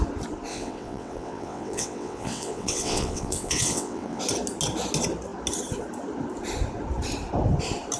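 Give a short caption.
Metal fork scraping and clinking against a metal plate while gathering noodles, in many short, irregular strokes.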